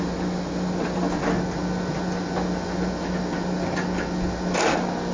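A steady low hum with one sharp click about four and a half seconds in.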